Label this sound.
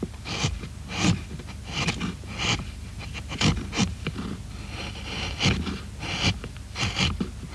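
carving knife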